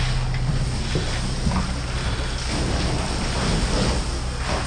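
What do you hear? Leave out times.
Fire engine's engine running steadily, a constant low drone with a loud steady hiss over it.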